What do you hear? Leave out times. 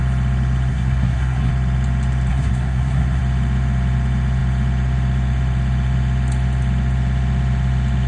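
Tractor-loader-backhoe engine idling steadily at an even pitch, with nobody at the controls.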